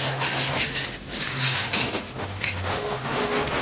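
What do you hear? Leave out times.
A bundle of Posca paint markers scribbling fast over paper: quick, irregular scraping strokes of the tips rubbing across the sheet.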